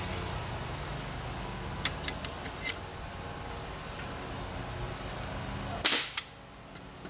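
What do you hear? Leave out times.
Framing nail gun firing nails into pine shelf boards.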